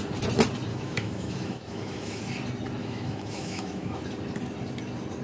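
Two sharp metallic clattering knocks about half a second apart, then a faint click, as a hand tool is handled on a workbench, over a low steady hum.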